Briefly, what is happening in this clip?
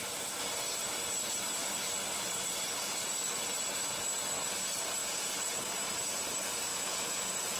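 Helicopter turbine engines and rotor running steadily on the deck: a constant rushing noise with a steady high-pitched whine.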